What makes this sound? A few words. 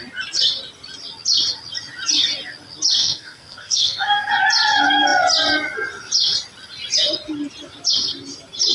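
rooster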